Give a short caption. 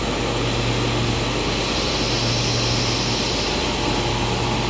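Polypropylene hollow corrugated sheet co-extrusion line running: a steady mechanical hiss and hum.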